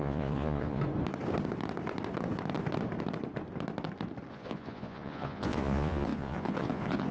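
Fireworks display: a dense barrage of aerial shells bursting, many sharp bangs and cracks in quick succession over a continuous low booming. The bangs thin out briefly a little past the middle, then another fast run follows.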